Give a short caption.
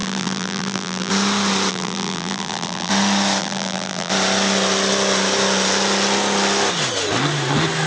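Turbocharged diesel engine of a competition pulling tractor at full throttle under load.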